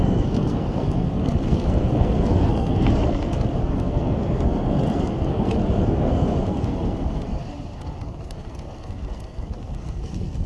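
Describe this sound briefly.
Wind buffeting the camera microphone and mountain bike tyres rolling over a dirt trail during a fast downhill ride, with the occasional sharp click.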